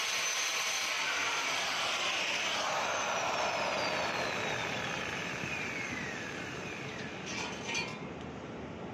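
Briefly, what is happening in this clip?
Handheld angle grinder grinding metal, a harsh continuous noise with a few short breaks as the disc comes off the work.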